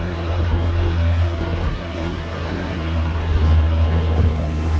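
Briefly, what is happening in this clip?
Steady wind rumbling on the microphone over the wash of the sea.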